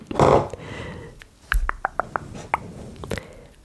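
Close-miked ASMR trigger sounds: a loud brief rustle about half a second in, then a run of quick, soft clicks right at the microphone.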